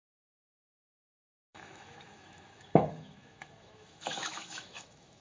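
Silence for the first couple of seconds, then water poured into sugar in a steel pan: a single knock about three seconds in, then a brief splashing pour near the end.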